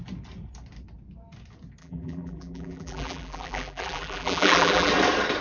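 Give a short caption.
Small plastic bottle stoppers and caps poured from a plastic bag into a plastic storage drawer.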